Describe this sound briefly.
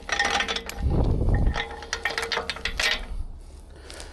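Steel chain links clinking and rattling as a heavy rigging chain is handled by hand, with several dull thumps among the clatter.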